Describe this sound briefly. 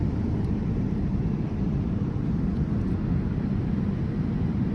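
Steady low rumble of an airliner's cabin in flight, the constant noise of engines and rushing air, with a few faint clicks here and there.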